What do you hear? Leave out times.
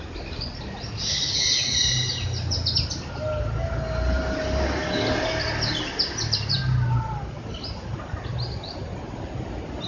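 Birds chirping: many short, high chirps.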